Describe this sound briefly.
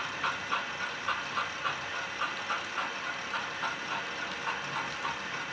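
Model railway layout running.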